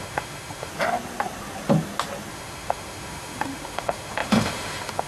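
Seagull rapping its beak on a window pane: a string of irregular sharp taps, the loudest a little under four and a half seconds in. It knocks like this to be fed.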